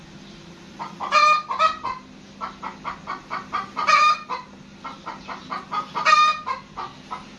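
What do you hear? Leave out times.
Gray francolin calling.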